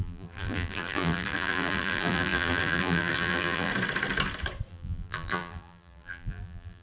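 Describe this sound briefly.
Domestic sewing machine stitching a seam.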